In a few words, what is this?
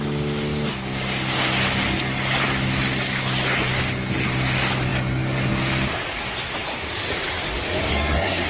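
boat engine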